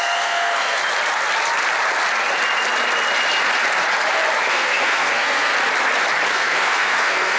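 A crowd applauding: dense, steady clapping with a few cheers near the start.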